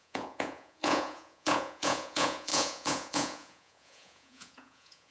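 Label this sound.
clay slapping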